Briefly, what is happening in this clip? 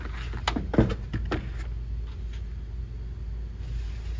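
Cardboard-framed air filters scraping and knocking against the sheet-metal filter rack of an air handler as they are slid into place, with a couple of sharper knocks, over a steady low hum.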